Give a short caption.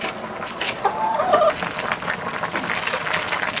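Domestic chickens clucking in a few short calls, over scattered sharp knocks and clatter.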